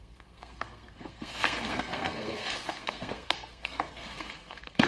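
Thin plastic carrier bag rustling as a plastic takeout container is handled on it, with scattered light clicks and one sharp snap about five seconds in.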